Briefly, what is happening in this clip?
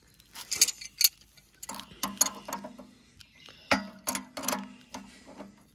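A series of sharp metal clicks and clinks as pliers grip and turn a lock nut on a drive-shaft coupling.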